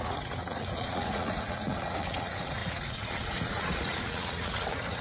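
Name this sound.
draining oil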